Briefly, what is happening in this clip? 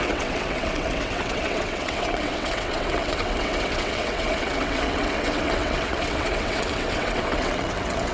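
Rain falling steadily on a city street, with fine patter throughout.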